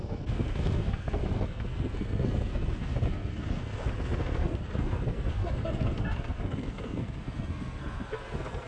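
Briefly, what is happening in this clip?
Steady wind rush on the microphone over the running single-cylinder engine of a KTM 390 Adventure motorcycle riding along a dirt track.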